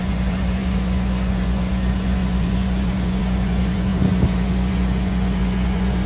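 Aquarium air pump humming steadily, with an even hiss of air, running the tank's sponge filter; a soft low bump just under four and a half seconds in.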